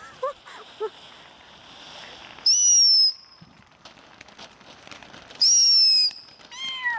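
Ground fountain firework spraying sparks with a steady hiss. It lets out two short, loud, high-pitched whistles, each under a second and falling slightly in pitch, about two and a half and five and a half seconds in.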